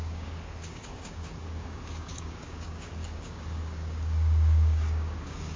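Light paintbrush strokes scratching on watercolour paper, in two short runs, over a steady low hum that swells briefly about four and a half seconds in.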